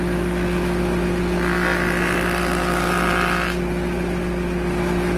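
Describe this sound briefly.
Stationary jointer-planer running with a steady hum, its cutterhead shaving old weathered boards pushed across the table.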